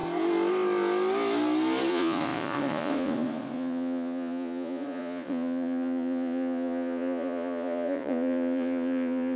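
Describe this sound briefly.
Ford Escort Mk2's naturally aspirated 2.0-litre 16-valve race engine on individual throttle bodies, screaming at full throttle. Its pitch climbs through each gear and drops at every upshift.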